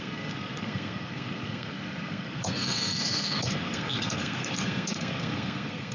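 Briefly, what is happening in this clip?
Computer keyboard typing: a few lone keystrokes.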